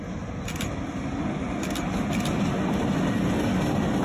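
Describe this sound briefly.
Freight locomotives shunting in a rail yard.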